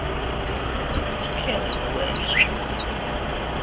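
A bird chirping over and over in short, quick, high notes, with a few louder rising-and-falling calls in the middle and one sharper falling call about two and a half seconds in, over a steady background hum.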